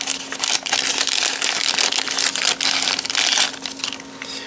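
Thin clear plastic parts bag crinkling as fingers handle and work it open: dense, irregular crackling for about four seconds, fading to a faint rustle near the end.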